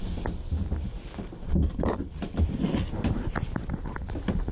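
Handling noise from a wooden locker cover over a sailboat's battery compartment being pulled up by hand: scattered knocks and clicks, the loudest cluster about one and a half seconds in.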